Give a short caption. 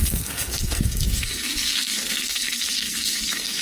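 Bratwurst sizzling and crackling as it cooks, a steady frying hiss.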